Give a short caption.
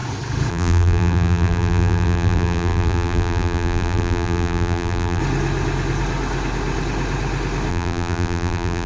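Diesel engine of a truck carrying a Furukawa Unic crane, running at raised speed to drive the crane's hydraulics, its pitch shifting up and down several times as the crane works.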